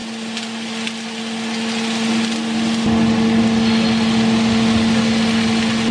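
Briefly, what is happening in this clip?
Broccoli and mushrooms sizzling on a hot griddle pan.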